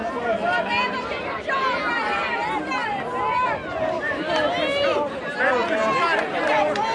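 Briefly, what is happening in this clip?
Spectators chattering: many voices talking at once and overlapping.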